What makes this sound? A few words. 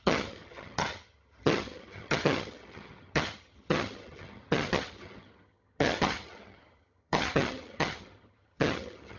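firework cake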